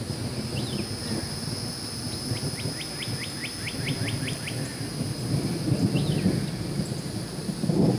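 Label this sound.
thunderstorm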